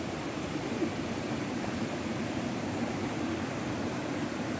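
Steady rush of a rocky stream and small waterfall, water tumbling over stones.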